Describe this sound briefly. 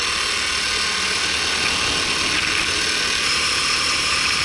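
Honda Super Cub 50's small air-cooled single-cylinder four-stroke engine running steadily while riding, a continuous mechanical buzz mixed with road and wind noise, picked up by a camera mounted on the bike.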